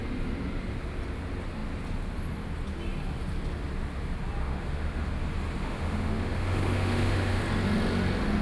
Traffic Noise, Sony PCM D50 + Soundman OKM II
楊梅鎮 Taoyuan County, Taiwan